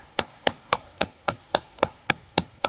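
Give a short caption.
Large knife chopping raw pork into mince on a wooden chopping block.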